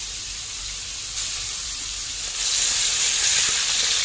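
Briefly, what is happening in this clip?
Small bata fish sizzling as they fry in hot oil in a kadai, with a spatula stirring them now and then.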